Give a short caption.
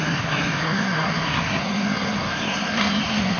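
Outdoor ambience: birds chirping in many short calls over a steady low mechanical hum.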